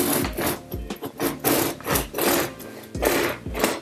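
Serrated bread knife sawing back and forth through a crusty ciabatta loaf, the crisp crust crackling with each stroke, about three strokes a second.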